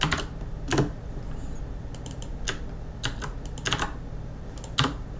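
Typing on a computer keyboard: irregular keystrokes, some in short quick runs with pauses between.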